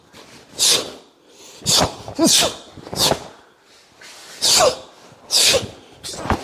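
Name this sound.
breath exhalation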